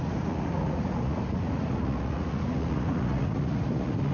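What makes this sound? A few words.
traffic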